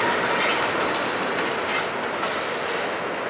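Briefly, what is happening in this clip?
An R32 New York City subway train pulling out of the station.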